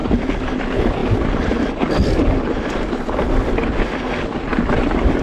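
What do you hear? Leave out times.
Yeti SB150 mountain bike riding a dirt trail: a steady rush of tyres over dirt and gravel, broken by frequent small knocks and rattles from the bike over the rough ground.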